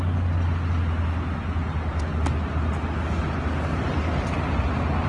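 Kick scooter's wheels rolling over a concrete sidewalk with a steady low rumble and a few light clicks, then one sharp clack near the end as the rider lands a jump.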